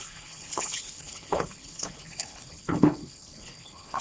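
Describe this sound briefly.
Bucket bath: water poured from a basin and splashing onto a wet concrete slab, with the basin dipped into a bucket, in a few separate splashes.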